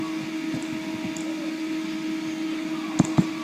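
Computer mouse clicking: two quick clicks close together about three seconds in, with a few fainter clicks earlier, over a steady low electrical hum.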